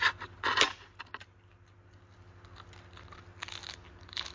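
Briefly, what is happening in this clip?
Close-miked eating of a rice vermicelli salad.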